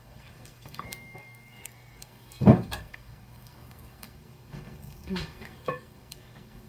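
Fingers with long acrylic nails tearing apart soft stewed beef in sauce, with small wet clicks and squelches. A loud dull thump about two seconds in, and two softer knocks near the end.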